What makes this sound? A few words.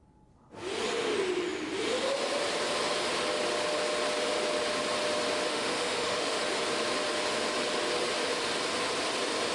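vacuum cleaner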